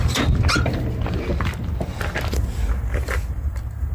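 The door of a 1979 Chevy Silverado pickup being opened: a few short clicks and knocks from the latch and door, over a low rumble.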